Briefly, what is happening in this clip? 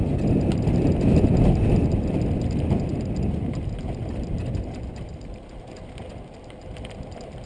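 Mountain bike rolling over a rough dirt trail, with a low rumble and rattle of tyres and frame that swells and fades with the terrain.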